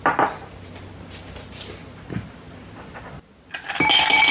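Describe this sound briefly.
Kitchen handling sounds of a glass and a carton: clinks and knocks of a glass with ice, almond milk poured from a carton over ice cubes, and the nearly empty carton shaken out with a few heavier knocks.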